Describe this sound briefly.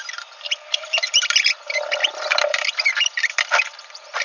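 Light clicks, taps and rustling as small sewing supplies, elastic strips and plastic packets, are handled and set down on a wooden desk.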